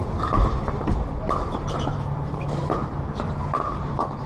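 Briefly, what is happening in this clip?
A pickleball rally.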